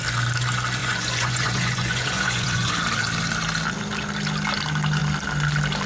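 Freshly pressed red grape juice pouring from a bowl through a plastic funnel into a large glass demijohn, a steady rushing and gurgling of liquid as the bottle is filled for fermentation. A low steady tone runs underneath and steps up slightly in pitch about three and a half seconds in.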